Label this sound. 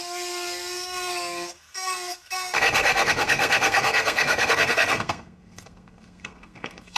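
rotary tool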